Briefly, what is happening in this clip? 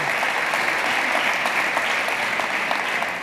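Audience applauding.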